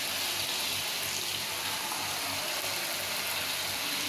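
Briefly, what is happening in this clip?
Jalebi batter frying in hot oil in a frying pan: a steady sizzling hiss as fresh spirals of batter are piped into the oil.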